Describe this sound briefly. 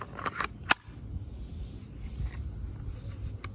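Pistol being pulled from and pushed into a hard polymer paddle holster with a retention button: plastic scraping and sharp clicks.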